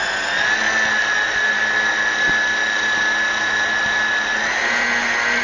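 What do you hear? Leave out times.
Lab rotor-stator homogenizer (high-shear mixer) running with its head in a beaker of liquid.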